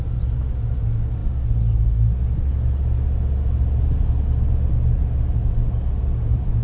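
A car driving, with a low, steady rumble of engine and tyre noise.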